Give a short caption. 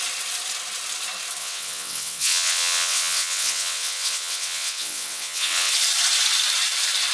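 Masala-coated seer fish (vanjaram) steaks sizzling as they are laid into hot oil in a shallow pan.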